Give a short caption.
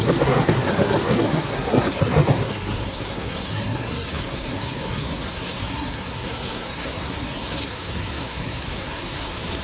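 Steady rain with two rolls of thunder.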